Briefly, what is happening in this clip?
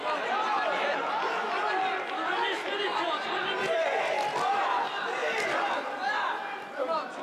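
Overlapping shouts and chatter from a crowd and ringside voices in a large hall during a boxing bout, with a few sudden louder moments.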